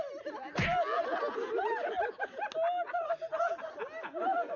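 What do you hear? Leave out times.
A group of men laughing and chattering together, many voices overlapping.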